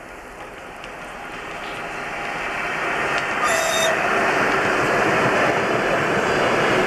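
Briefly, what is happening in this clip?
ChS7 electric locomotive hauling a passenger train past.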